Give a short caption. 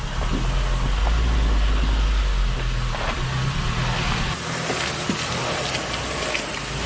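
Mitsubishi L300 Delica van's engine running with a heavy low rumble as it crawls along a rough four-wheel-drive track.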